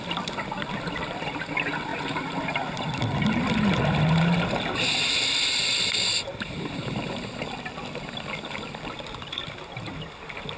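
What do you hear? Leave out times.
Scuba regulator breathing underwater.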